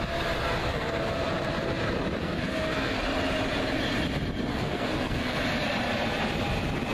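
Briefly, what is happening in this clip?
Locomotive-hauled passenger train passing close by: the wheels of the electric locomotive and its long string of coaches running over the rails, with some clickety-clack.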